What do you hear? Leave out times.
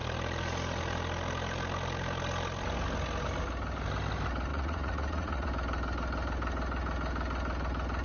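Tractor engine idling steadily, with a few abrupt shifts in pitch and loudness and one brief dropout, as where separate recordings are joined.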